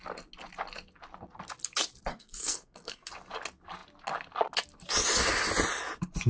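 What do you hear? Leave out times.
Close-miked mouth sounds of eating jjajangmyeon black bean noodles: wet chewing and smacking, with slurps of the noodles.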